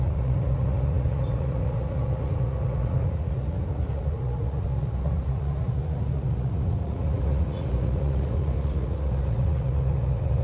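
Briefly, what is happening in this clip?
Inside a city shuttle bus on the move: steady low engine and road rumble, with a faint whine that drifts up and down in pitch as the bus changes speed.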